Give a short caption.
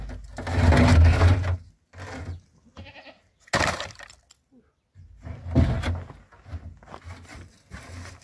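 Livestock bleating.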